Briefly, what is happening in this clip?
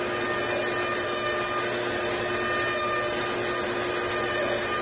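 Shapeoko CNC routers running a job: the router spindles whine steadily with several held pitches over a constant rushing hiss, unchanging throughout.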